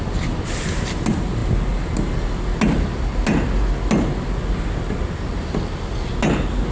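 Hand hammer striking a steel Kenter shackle set in heavy anchor chain: about six sharp metallic blows at uneven spacing, each with a brief ring, four close together in the middle and two more near the end.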